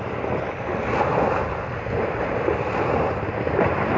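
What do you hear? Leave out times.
Small lake waves lapping and washing onto a gravel shore.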